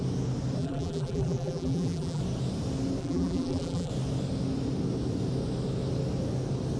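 Gravity-feed spray gun hissing steadily as it sprays red paint onto a car body panel, over a steady low mechanical hum.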